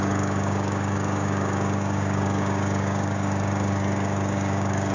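Walk-behind gas lawn mower engine running at a steady speed.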